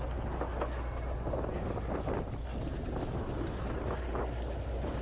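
Steady low drone of a sportfishing boat's engine, with wind buffeting the microphone.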